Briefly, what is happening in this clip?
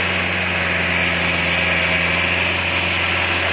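An engine running steadily at an even speed, a low hum that neither rises nor falls.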